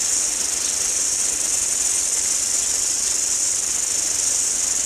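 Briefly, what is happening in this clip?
A steady, high-pitched chorus of insects runs without a break. A couple of faint short chirps sit above it.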